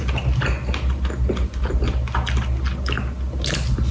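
A person chewing a mouthful of stir-fried pork and eggplant, with small irregular clicks of chopsticks picking at food in the bowl.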